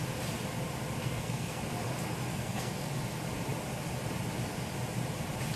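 Thermoforming blister packaging machine running steadily: a continuous low mechanical hum, with a few faint clicks.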